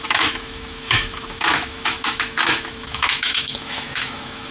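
A string of irregular small clicks and taps from a screwdriver, screws and a small circuit board knocking against the plastic front panel of a Tascam 424 MkII cassette multitrack recorder, as the board is unscrewed and lifted out.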